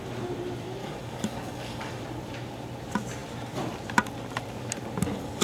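Hushed pause in a school hall just before a string orchestra starts playing: a steady low hum under faint room noise, with about half a dozen small clicks and knocks scattered through it.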